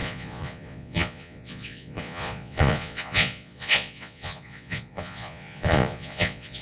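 Hand kneading a soft, slack yeast dough in a wooden bowl: irregular wet slaps and squelches as the dough is lifted and slapped down. The loudest smacks come about two and a half and five and a half seconds in.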